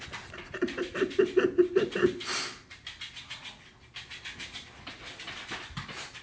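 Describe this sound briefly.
Shiba Inu panting while it plays with a fish toy.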